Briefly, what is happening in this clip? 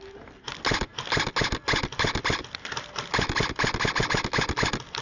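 Airsoft electric guns firing full-auto.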